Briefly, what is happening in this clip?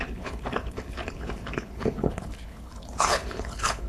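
Close-miked eating sounds: biting and chewing crispy seasoned fried chicken and cheese balls.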